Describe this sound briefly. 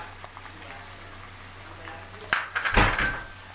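Chopped vegetables sizzling in hot oil in a kadai as they are stirred with a spatula.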